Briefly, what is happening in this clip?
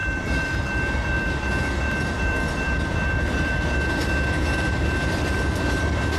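BNSF freight train led by GE C44-9W diesel locomotive #5103 approaching.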